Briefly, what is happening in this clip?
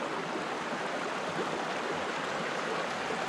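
The Vartry River rushing over rocks and small rapids.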